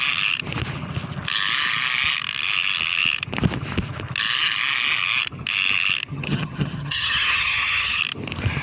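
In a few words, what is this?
fishing reel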